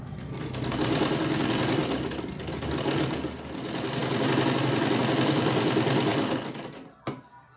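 Sewing machine stitching through tent fabric, running in two stretches of a few seconds each and then stopping. A single sharp click comes about seven seconds in.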